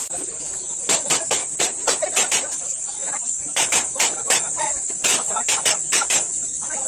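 Rapid pistol fire: strings of several shots a second, starting about half a second in, with short pauses between strings. A steady high-pitched insect buzz runs underneath.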